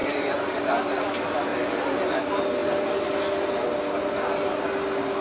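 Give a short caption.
Passengers chattering aboard a Venetian vaporetto water bus, over the boat engine's steady hum.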